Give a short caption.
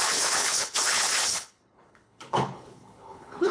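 Compressed-air blow gun blowing off a freshly brake-cleaned connecting rod and cap before the bearings go in.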